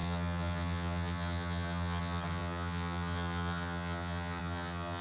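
RCTimer 800 hexacopter's six SunnySky 600 kV brushless motors spinning 13x6.5 carbon-fibre props, a steady drone while it hovers overhead.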